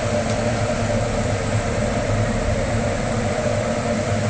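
A steady machine hum from a running motor, such as a fan, with an even hiss over it.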